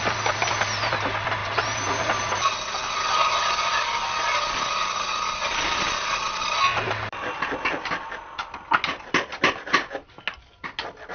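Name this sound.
saw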